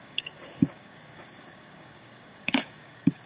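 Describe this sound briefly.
Computer mouse clicking.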